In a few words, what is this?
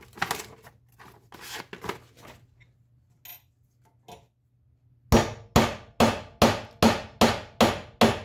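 hammer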